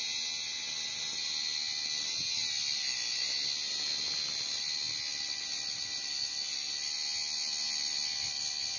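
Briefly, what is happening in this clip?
Homemade mini grinder, a 12-volt DC motor with a small cutting disc, cutting into a hardened concrete nail: a steady high-pitched abrasive grinding hiss over the motor's whine.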